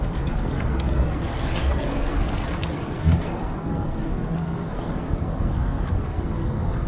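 Water lapping and trickling against a fishing kayak's hull, over a steady low rumble.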